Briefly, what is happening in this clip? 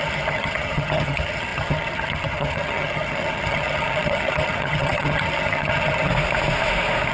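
BMW F650GS Dakar motorcycle's single-cylinder engine running steadily on a rough gravel track, under the knocks and rattles of the bike going over bumps.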